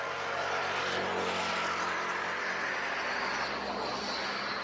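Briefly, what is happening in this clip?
Airbus A320-214 on approach passing low overhead.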